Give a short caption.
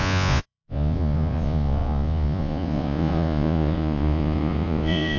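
Heavy diesel truck engine idling: a steady low hum with hiss.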